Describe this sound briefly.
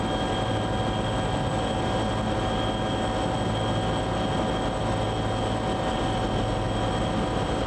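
Helicopter turbine engine and rotor running steadily, heard inside the cabin, a high whine over a low, pulsing drone.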